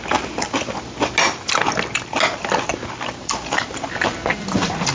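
Close-up chewing of a mouthful of sashimi and rice wrapped in raw spring cabbage, with irregular wet clicks and crunches.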